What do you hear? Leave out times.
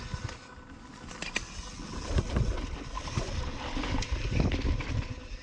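Santa Cruz Hightower mountain bike riding fast down a dirt trail: steady rushing wind and tyre noise with frequent knocks and rattles as the bike goes over rough ground.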